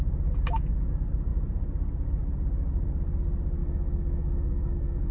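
Camper van's engine running, heard from inside the cab: a steady low rumble with a faint even hum.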